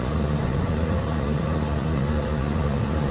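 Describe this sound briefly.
Steady in-cabin noise of an Airbus A320-200 climbing: the low rumble of engines and airflow heard from a seat over the wing, with a few steady humming tones running through it.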